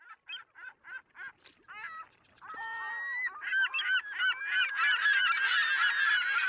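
A flock of birds honking. Single honks come in an even series of about three a second at first, then from about two and a half seconds in many overlapping calls build up, growing louder and denser.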